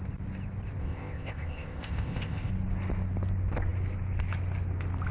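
Footsteps squelching and splashing through deep mud and muddy water, irregular soft knocks, over a steady high-pitched whine.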